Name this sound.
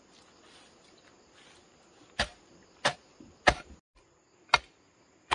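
hoe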